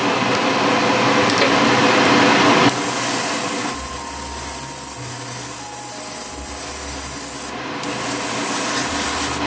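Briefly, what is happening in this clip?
Airbrush hissing as it sprays pearl paint in passes.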